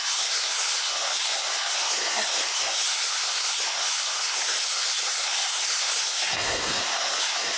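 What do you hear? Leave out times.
Steady rush of water pouring down a rock pool waterslide and splashing into the pool, with a couple of brief low thumps.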